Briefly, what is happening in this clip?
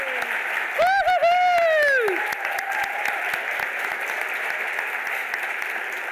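Sustained audience applause.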